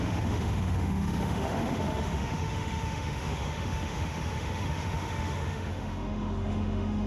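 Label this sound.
fire engine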